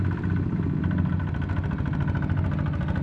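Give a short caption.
Single-cylinder diesel engine of a two-wheel walking tractor running under load as it pulls a loaded trailer through mud, mixed with the engine of a rice combine harvester close behind.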